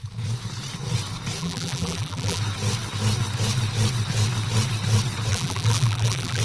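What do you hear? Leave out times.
Hand-cranked LEGO Technic gear train spinning a large tyred wheel and a LEGO motor driven as a generator.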